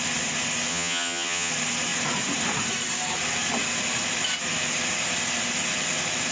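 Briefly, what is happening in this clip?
Woodworking power saw running steadily.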